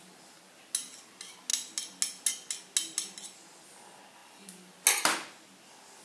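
A metal spoon clinking lightly against a porcelain egg cup and eggshell in a quick run of about ten small taps while herb butter is spooned into a soft-boiled egg, then a short, louder clatter about four and a half seconds in.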